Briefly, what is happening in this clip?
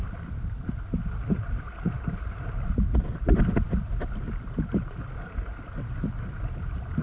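Flooded cave river water rushing steadily, with irregular splashes, sloshes and knocks of people or a raft moving through the water.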